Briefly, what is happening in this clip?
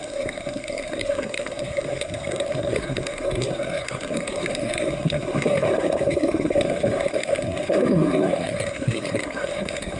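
Muffled sound of sea water moving under the surface, with surface waves washing overhead and louder gurgling surges a few times.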